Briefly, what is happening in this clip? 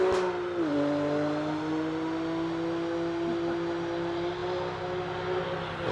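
BMW M car accelerating hard.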